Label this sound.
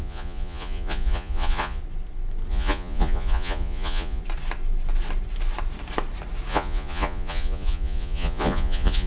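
card pack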